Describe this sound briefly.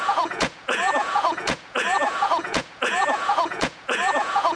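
A sharp slap of an inflatable raft hitting the water.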